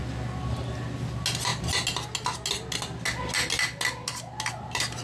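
A metal spoon clinking and scraping against a bowl and an aluminium pan as grated cheese is knocked out into the sauce: quick irregular clicks, several a second, starting about one and a half seconds in, over a low steady hum.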